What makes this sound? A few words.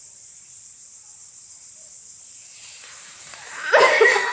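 child voice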